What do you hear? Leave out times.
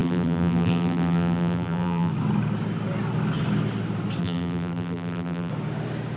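Aston Martin DBX prototype's engine driving off in slow city traffic.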